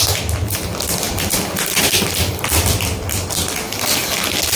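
Plastic gift wrapping crinkling and rustling as a child's hands pull at a wrapped box, in a run of irregular small crackles and taps.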